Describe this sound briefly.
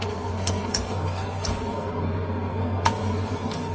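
Wire whisk stirring a thick, thickening acorn-flour and juice mixture in a stainless steel saucepan, with scattered clicks of the whisk against the pan, kept moving so it won't stick to the bottom. A steady low hum runs underneath.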